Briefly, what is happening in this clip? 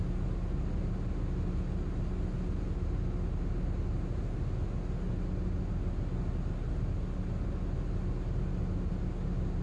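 Steady low drone of a ship's running machinery.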